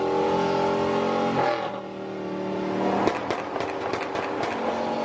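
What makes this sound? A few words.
car engine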